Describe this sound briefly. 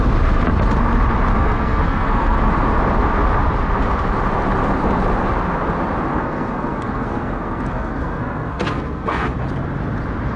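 Continuous road and street-traffic noise from a ride on an electric bike, a steady rushing noise that eases slightly in the later part.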